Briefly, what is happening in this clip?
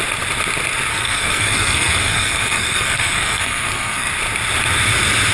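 Steady wind rushing over a helmet camera's microphone during a parachute descent under an open canopy.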